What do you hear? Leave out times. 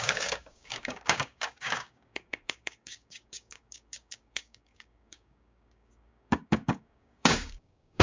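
Toy packaging being opened by hand: tearing and crinkling of wrapping in several bursts, with many small sharp clicks and cracks in between.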